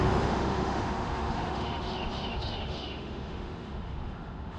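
A songbird singing a quick run of repeated, falling chirps, once about one and a half seconds in and again near the end, over the rush of traffic on a nearby road fading away.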